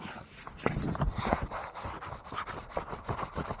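Close scraping, rubbing and knocking of someone moving about and handling things on an RV roof, starting about a second in and running on as a dense scratchy clatter of small clicks and knocks.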